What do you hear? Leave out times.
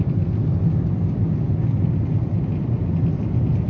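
Steady cabin noise of a Boeing 777-300ER in flight: the deep, even rumble of its GE90 engines and the airflow over the fuselage, heard from an economy seat.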